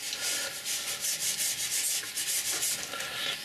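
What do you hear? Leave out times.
Ink pen scratching and rubbing across wet paper in quick sketching strokes.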